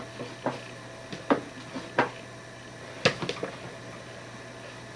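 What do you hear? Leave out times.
A cat's paw and claws tapping against a computer monitor's screen: a string of sharp taps at irregular intervals.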